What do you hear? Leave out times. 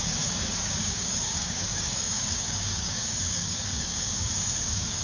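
Steady high-pitched drone of an insect chorus in the forest, with a low steady rumble underneath.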